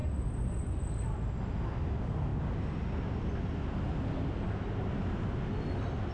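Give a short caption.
Busy city road traffic heard from a walkway above the street: a steady low rumble of cars and motorbikes, with indistinct voices of passers-by.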